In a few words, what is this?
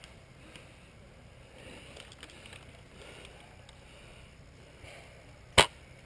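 crack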